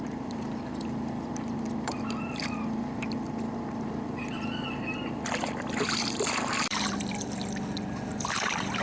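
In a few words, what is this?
fish splash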